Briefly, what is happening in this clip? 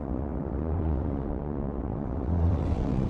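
A Jeep Wrangler SUV running and driving over rough, stony ground, a low engine rumble under a steady rushing noise.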